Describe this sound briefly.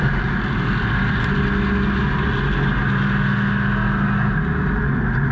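Off-road racing truck engine running hard at high revs, loud and steady, with small shifts in pitch.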